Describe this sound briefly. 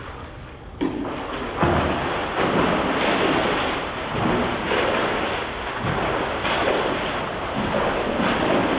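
A swimmer's strokes and kicks splashing in an indoor pool.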